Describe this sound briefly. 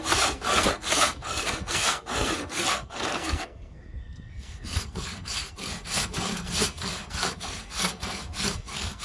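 Hand saw cutting a Siamese rosewood axe-handle blank held in a vise.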